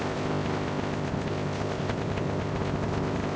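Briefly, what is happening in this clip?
Ariane 5 rocket lifting off, its Vulcain main engine and two solid-fuel boosters making a loud, continuous roar.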